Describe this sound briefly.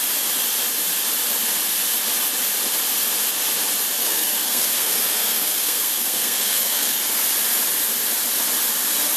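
Pressurised steam venting in a steady, loud hiss from a steam-curing lightweight concrete block moulding machine.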